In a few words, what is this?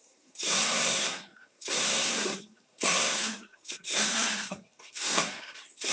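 sewing machine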